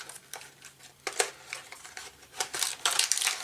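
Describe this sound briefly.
Cardboard candy box being torn open by hand and the plastic bag inside pulled out: irregular tearing, crinkling and rustling of packaging with scattered clicks.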